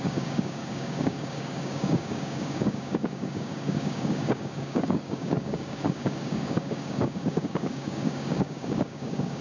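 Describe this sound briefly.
Motorboat engine running steadily at towing speed, with wind buffeting the microphone and water rushing in the wake.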